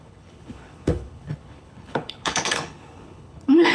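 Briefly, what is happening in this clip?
A few separate knocks and clatters of hard plastic as a Ninja food chopper is taken apart: the motor head lifted off and set down on the counter and the bowl handled.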